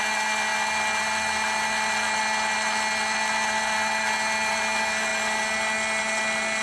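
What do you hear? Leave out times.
Mamicooker cordless electric blade coffee grinder grinding coffee beans.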